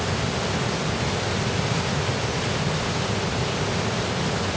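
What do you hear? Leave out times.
Floodwater rushing in a swollen river, a steady loud rush of turbulent whitewater.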